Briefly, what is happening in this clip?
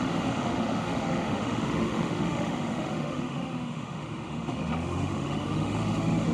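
JCB backhoe loader's diesel engine working as the front bucket pushes into and scoops soil.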